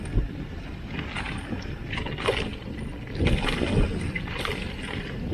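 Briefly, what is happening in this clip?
Mountain bike rolling fast over a bumpy grass track: a steady low rumble of wind on the microphone.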